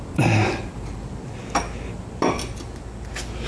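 Light knocks and clinks of metal exhaust tubing being handled: four sharp taps spread over a few seconds, the first and loudest with a short hollow ring.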